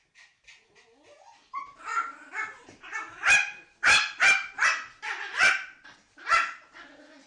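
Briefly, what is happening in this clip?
Dogs barking repeatedly in play, from a 12-week-old beagle puppy and a chihuahua–Jack Russell cross.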